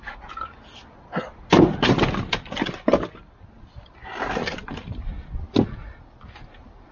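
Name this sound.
wood splitting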